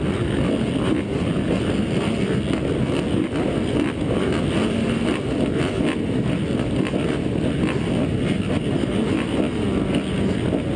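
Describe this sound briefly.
Dirt bike engines, the rider's own Kawasaki KX250F four-stroke among them, running at the starting gate: a steady, muffled low rumble.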